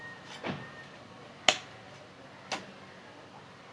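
A hoe striking into garden soil three times, about a second apart, each a short thud-like knock; the middle strike is the sharpest and loudest.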